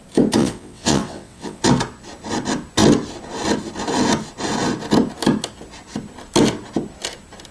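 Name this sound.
wood cutting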